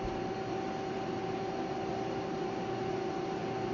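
Haas CNC lathe running its program, spindle turning while the tool moves in slowly and is not yet cutting the aluminium stock: a steady hum with a steady whine.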